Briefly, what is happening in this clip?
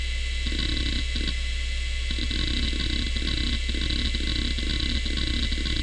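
Quantum ProDrive LPS 105S hard drive running with its cover off.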